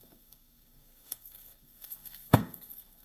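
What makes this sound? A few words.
card deck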